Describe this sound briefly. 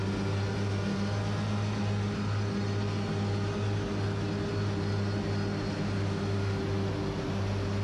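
Steady machinery hum.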